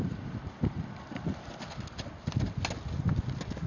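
Hoofbeats of an Irish Draught cross Thoroughbred horse on grass turf, a run of repeated dull thuds that grow a little louder toward the end.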